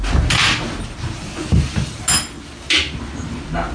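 Handling noises as the canvas tent is fastened to the motorcycle: three sharp clacks of its fittings, one about half a second in and two more just after two seconds, with a few soft knocks between.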